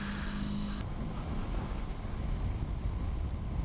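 Honda ST1100 Pan European's V4 engine running at a steady road pace, with wind and road rumble. A steady engine tone stops abruptly about a second in, leaving mostly wind and road rumble.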